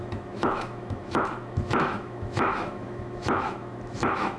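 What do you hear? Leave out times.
Chef's knife slicing peeled garlic cloves on a wooden cutting board.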